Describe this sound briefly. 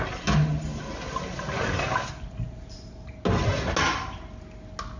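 A spoon stirring wort in a stainless steel stockpot, swishing the liquid and clinking and scraping against the pot's sides and bottom in irregular strokes, with a few short pauses. The liquid malt extract is being mixed in so it does not stick to the bottom.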